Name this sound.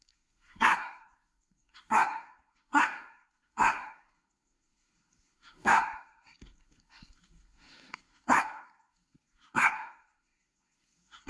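dog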